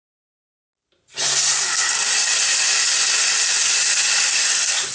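Shower water spraying hard against a tiled wall, coming on suddenly about a second and a quarter in and dying away near the end: the shower turned on and off at the tap just fitted with a new ceramic disc spindle.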